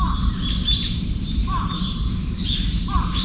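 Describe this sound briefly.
Wild birds chirping and calling in the woods.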